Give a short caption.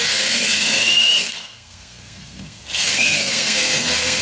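DeWalt 20V XR cordless hammer drill, set to plain drilling, run in four bursts while boring holes into pine with a countersink bit. The motor whine rises in pitch through the first, longest burst, and the third burst is brief.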